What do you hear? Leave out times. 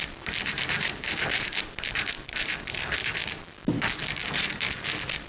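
A pen scratching across a surface in quick short strokes, as in handwriting.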